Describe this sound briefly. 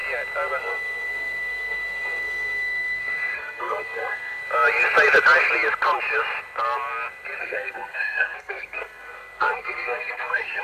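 A voice coming over a two-way radio, thin and tinny in a narrow band, with a steady whistling tone underneath.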